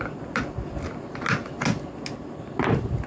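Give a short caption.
Soldering wires onto switch terminals on a small board: a soldering iron tip tapping and scraping on the metal terminals, giving a handful of sharp clicks spread through.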